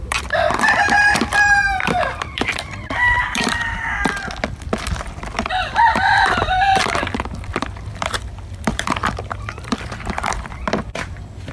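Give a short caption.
A rooster crowing again and again, about six long calls. Between the calls come sharp clicks and clatters of ice cubes dropping into a plastic tub and being stirred with a plastic spoon.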